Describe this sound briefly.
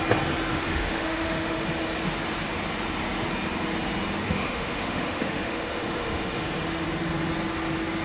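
Several robot vacuums running at once on a hardwood floor, a steady whir of suction motors and brushes with a faint hum.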